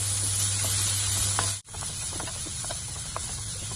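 Red bell pepper strips sizzling in olive oil in a nonstick frying pan, stirred with a wooden spatula that gives small taps and scrapes against the pan. The sound cuts out for an instant a little under two seconds in, then goes on slightly quieter.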